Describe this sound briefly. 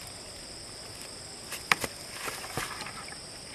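Water trickling and splashing lightly, with scattered small knocks and a steady high-pitched hum behind it.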